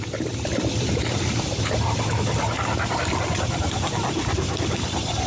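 Rottweiler and another black dog lapping water: many quick, irregular wet ticks.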